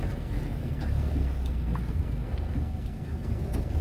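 Jeep engine running with a steady low drone as it crawls over a rough rocky track, with scattered knocks and rattles from the vehicle jolting on the stones.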